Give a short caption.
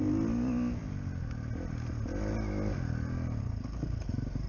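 Enduro motorcycle engine heard on board at race pace, its revs rising and falling again and again as the rider works the throttle.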